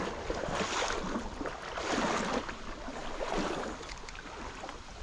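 Stream water splashing and rushing, swelling and fading every second or so.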